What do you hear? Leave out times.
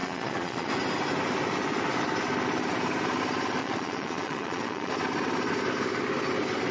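Small single-cylinder stationary diesel engine running steadily, turning the belt drive of a hydraulic leaf-spring pressing machine.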